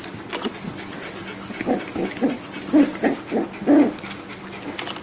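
Australian Terriers whimpering: a quick run of about eight short whimpers starting about two seconds in, the last ones loudest.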